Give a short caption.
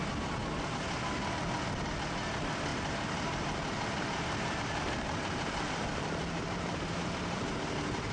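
Heavy traffic and fire engine diesels passing close by, with sirens wailing faintly in the distance.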